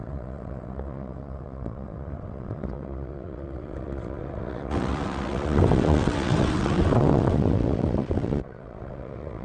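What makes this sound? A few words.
wind noise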